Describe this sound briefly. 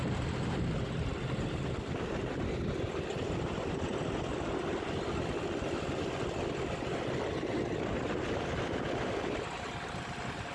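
John Deere 5039 tractor's three-cylinder diesel engine running as the tractor drives along a road, with wind and road noise.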